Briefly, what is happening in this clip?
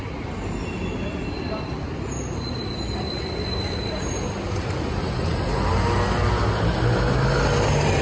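City street traffic.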